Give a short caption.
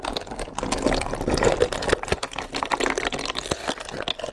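Clear ice with frozen pomegranate seeds bitten and chewed close to the microphone, a run of sharp crunches. After a short break, a frozen block in a plastic container is worked loose and broken, a long stretch of dense crackling and scraping.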